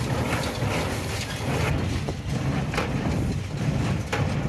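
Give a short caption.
CLAAS Markant 50 small square baler working behind a UTB DT445 tractor: the tractor's diesel engine runs steadily under a constant clatter of knocks and clicks from the baler's pickup and plunger as it gathers hay and presses bales.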